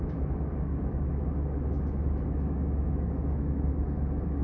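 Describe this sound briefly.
Steady cabin noise of an Airbus A320 in flight: an even, low rumble of engines and rushing air.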